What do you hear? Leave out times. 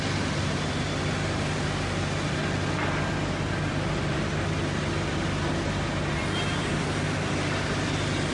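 Fuvico twin-blade corner-cutting saw and workshop machinery running steadily: a constant whir over a low motor hum, with no distinct cuts standing out.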